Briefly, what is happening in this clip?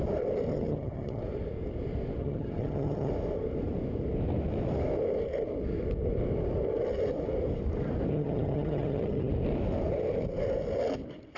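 Longboard wheels rolling fast on asphalt, with wind rushing over the microphone as a loud, fluctuating rumble during a freeride descent.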